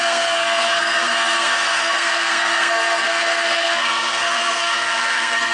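Benchtop scroll saw running steadily, its reciprocating blade cutting through a printed circuit board: an even, buzzing hum with many pitched overtones and a hiss on top.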